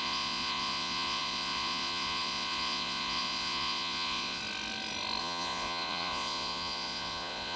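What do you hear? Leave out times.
Home-built helium compressor for a Gifford-McMahon cryocooler, built around a hermetic compressor, running steadily.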